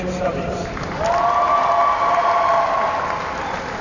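Audience applauding in a large hall. About a second in, a steady two-pitched tone starts and holds for about two seconds over the clapping.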